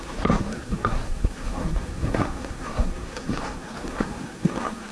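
Footsteps of a person walking on dry dirt ground, about two steps a second.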